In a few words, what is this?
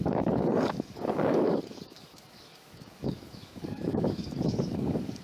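wind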